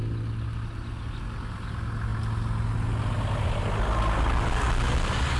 monheim, schleider weg, am schloss laar, flugzeug + pkw
flugzeugüberflug einer einmotorigen maschine am frühen abend, parallel vorbeifahrt eines pkw
soundmap nrw:
social ambiences, topographic field recordings